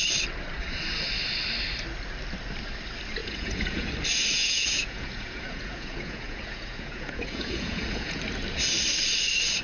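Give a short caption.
Scuba diver breathing through a regulator underwater.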